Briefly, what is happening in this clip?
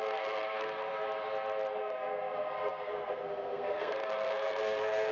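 Victorian Railways R class steam locomotive whistle held almost continuously, a chord of several steady notes that wavers slightly in pitch and dips briefly a few times.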